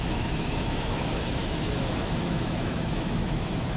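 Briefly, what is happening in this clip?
Steady rushing noise with a low rumble underneath, even throughout, like the air handling of a large exhibition hall.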